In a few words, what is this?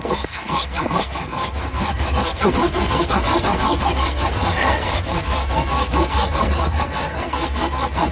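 hand saw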